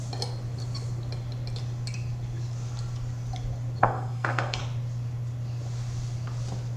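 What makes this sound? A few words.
spoon and jar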